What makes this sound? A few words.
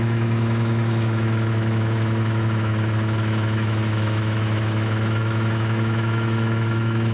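engine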